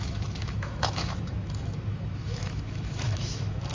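Handling noise: rustling of a plastic bag of drill bits and light clinks of metal tooling, in a few short bursts over a steady low hum.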